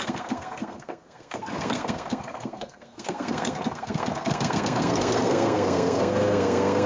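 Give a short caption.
Walk-behind rotary lawn mower's single-cylinder engine.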